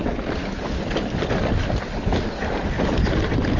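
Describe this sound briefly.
An enduro bike riding fast over a rough dirt trail: wind on the microphone and tyre noise over ground, broken by frequent knocks and rattles as the bike hits rocks and roots.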